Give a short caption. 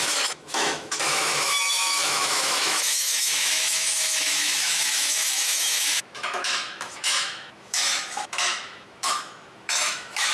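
DeWalt metal-cutting chop saw cutting through steel square tube, in a series of long cuts with short pauses between them.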